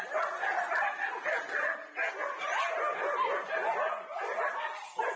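Several puppies yapping and whimpering, their high-pitched yelps overlapping almost without a break.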